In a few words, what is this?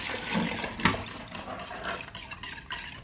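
pouring liquid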